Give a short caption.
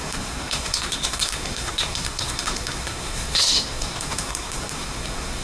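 Computer keyboard typing: irregular runs of key clicks.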